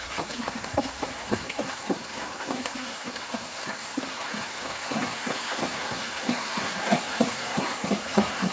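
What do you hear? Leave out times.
Quarter horse wading through a shallow river, its hooves splashing water in a continuous irregular run of splashes.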